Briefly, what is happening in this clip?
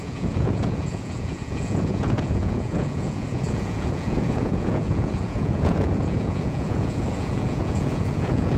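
Passenger train running at speed: a steady, loud rumble of wheels on the rails, with a few sharp clicks from the track.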